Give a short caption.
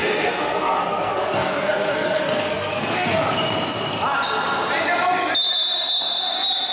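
Basketball dribbling and bouncing on a wooden gym floor during play, under a steady mix of players' and spectators' voices that echo around the hall.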